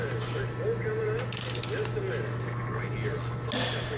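Torque wrench tightening the rocker shaft hold-down nuts on a Detroit Diesel Series 60 cylinder head: a quick run of ratchet clicks about one and a half seconds in, then one sharp, loud click near the end as the nut is brought to torque.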